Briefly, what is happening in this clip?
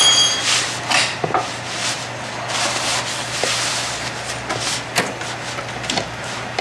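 Clothes rustling and short knocks and clicks as coats on a wall-mounted rack are rummaged through.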